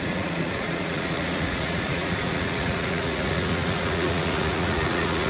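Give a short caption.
A 100 hp rubber-tracked paddy tractor's engine running steadily under load while its rotary tiller churns through flooded mud, with a steady whine over the engine hum. It grows steadily louder as the tractor comes closer.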